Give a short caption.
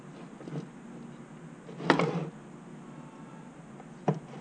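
Plastic parts of a Poulan 2000 chainsaw being handled as its recoil starter housing is fitted back onto the saw: a few short, sharp clicks and knocks.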